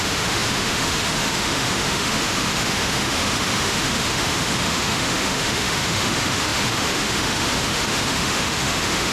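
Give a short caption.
Waterfall rushing: a loud, steady, even roar of falling water with no change through the stretch.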